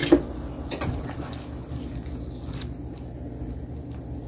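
A few soft taps and clicks of a spatula in a nonstick pan of watery fish curry, the clearest just after the start, over a steady low hum.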